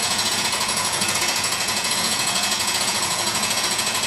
an old man rotating a big wheel that winds up a clock mechanism
Dubrovnik, Croatia